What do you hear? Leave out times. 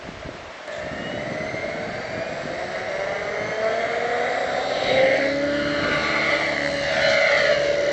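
Align T-Rex 600EFL Pro electric RC helicopter spooling up and taking off.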